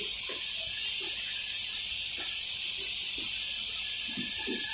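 Steady high hiss at an even level, with a few faint short low sounds about three and a half to four and a half seconds in.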